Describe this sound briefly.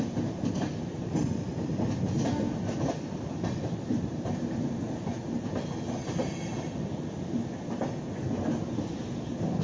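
Express passenger train running on the track: a steady rumble with wheels clattering over rail joints and a couple of brief wheel squeals.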